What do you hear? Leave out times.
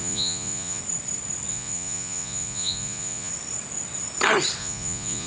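Crickets trilling steadily in a high, unbroken chorus.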